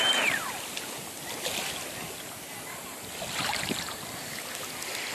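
Radio-controlled offshore speedboat's motor whining at a steady high pitch, then falling in pitch and fading out within the first second as the boat slows to a stop. After that only faint wind and water.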